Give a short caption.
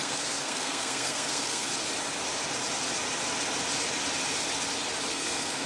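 AH-64D Apache attack helicopters with their twin turboshaft engines running: a loud, steady turbine noise with a strong high hiss that holds level throughout.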